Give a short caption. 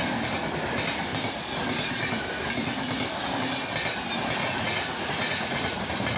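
Electric locomotive horn: a WAP-7's horn sounding.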